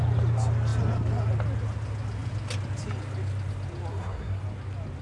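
Modified Mazda RX-7 engine idling with a steady low drone that grows fainter toward the end.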